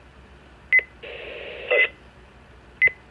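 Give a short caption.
Midland WR-300 weather radio giving a short high beep for each keypad button pressed, about a dozen beeps at uneven intervals.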